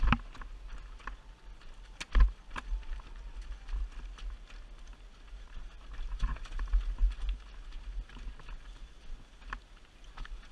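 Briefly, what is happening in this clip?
Mountain bike clattering down a rocky trail: tyres and frame knocking over rocks.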